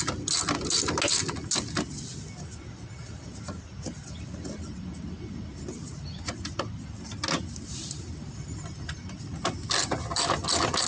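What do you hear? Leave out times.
Hand ratchet clicking in quick runs as it backs out the 7 mm bolts that hold the wheel liner to the fender, with pauses between the runs.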